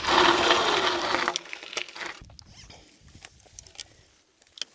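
Mountain bike tyres crunching over a loose gravel track as the bike rolls to a stop. The noise cuts out about one and a half seconds in, leaving scattered small clicks and crunches of gravel.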